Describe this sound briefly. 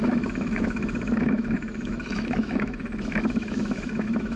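Riding noise from a bicycle in motion: a steady rumble of tyres and wind with frequent rattling clicks.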